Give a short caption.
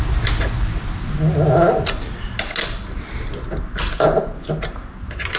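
Irregular metallic clicks and taps as a reusable hydraulic steering-hose fitting is screwed onto the hose by hand and with a wrench. A few short pitched sounds fall between the clicks.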